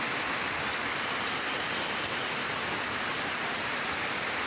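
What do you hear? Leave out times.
Heavy tropical-storm rain pouring steadily and splashing onto floodwater.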